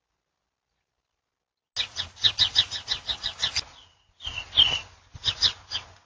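Small dog yapping rapidly, about five sharp yaps a second, in two runs starting nearly two seconds in, with a short whine between them.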